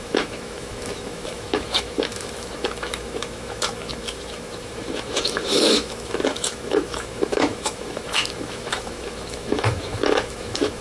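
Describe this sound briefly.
Close-up mouth sounds of a man chewing a hand-eaten mouthful of meat stew and rice, with frequent short wet clicks and smacks.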